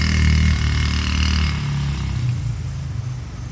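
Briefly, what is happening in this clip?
Small go-kart engine running as the kart pulls away, the sound fading steadily as it moves off into the distance.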